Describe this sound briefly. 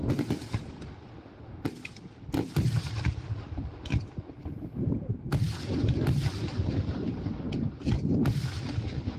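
Daytime fireworks display.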